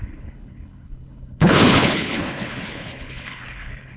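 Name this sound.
rifle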